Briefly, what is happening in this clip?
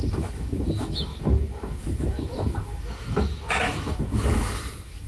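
A microfiber towel being wiped over a painted car fender panel to take isopropyl alcohol off the freshly polished paint. It makes soft, irregular rubbing and handling noises with scattered small knocks over a steady low rumble.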